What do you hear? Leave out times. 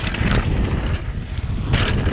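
Wind buffeting the microphone and tyres rolling over a gravel trail as a mountain bike rides downhill, with frequent knocks and rattles from the bike going over bumps.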